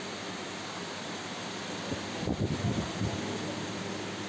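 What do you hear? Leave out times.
Steady room hiss like a fan or air conditioner running.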